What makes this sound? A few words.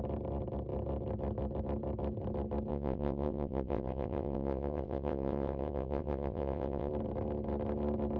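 car engine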